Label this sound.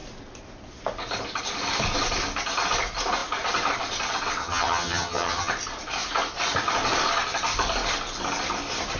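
scraping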